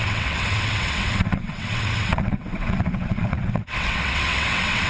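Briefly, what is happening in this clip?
Twin engines of an Aircam amphibian running steadily at power with a slow regular throb, mixed with wind rush, heard from a camera on the float.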